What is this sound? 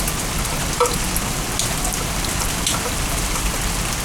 Soundscapes > Urban
Early morning rainfall recorded in an urban area of Leicestershire, England.
morning, raindrops, weather, drops, downpoor, rainfall, terrential, drips, rain, raining, shower